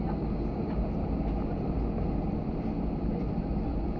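Steady rumble of a jet airliner's engines and rolling wheels heard inside the cabin as the plane moves along the runway for take-off.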